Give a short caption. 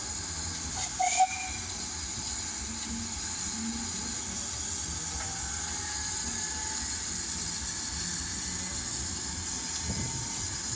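Steam locomotive GWR 5600 class No. 5619 letting off steam: a steady loud hiss of escaping steam.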